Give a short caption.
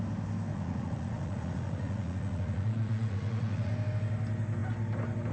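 John Deere 470G excavator's diesel engine running steadily under load.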